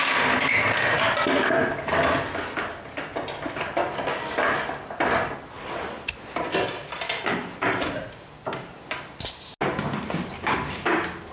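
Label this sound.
wood block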